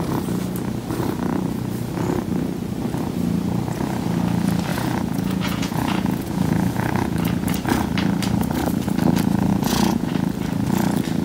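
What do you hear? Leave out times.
Grey tabby kitten purring softly and steadily while its fur is rubbed with a soft toothbrush, a sign it is content.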